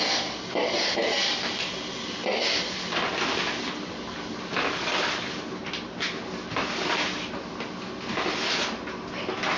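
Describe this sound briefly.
Steam iron being worked over paper on an ironing board: a run of short, irregular hisses and rustles as the iron glides, puffs steam and the paper is shifted about.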